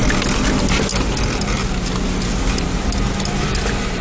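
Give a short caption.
Inside the cabin of a Toyota RAV4 driving slowly on a rough dirt track: the engine runs steadily under a rumble of tyres on gravel, with scattered knocks and rattles from the bumpy ground.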